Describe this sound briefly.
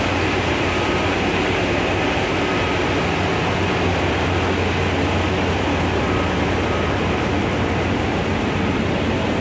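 Tea-processing machinery running steadily: rotating drums, conveyors and their electric motors, making a continuous mechanical rumble with a faint whine.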